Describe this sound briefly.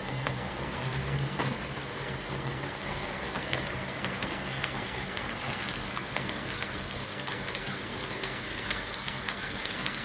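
Model trains running on a layout: a steady rattle of small wheels clicking over the rail joints, with a low hum.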